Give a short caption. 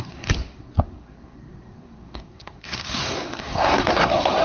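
Cardboard and plastic packaging being handled while a small humidifier is unboxed: paper and plastic crinkling and rustling in several stretches, with scattered sharp knocks and thunks as pieces are set down.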